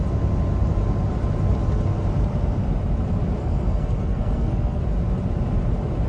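Steady low rumble of a semi truck cruising at highway speed, heard inside the cab: engine and road noise with no sudden events.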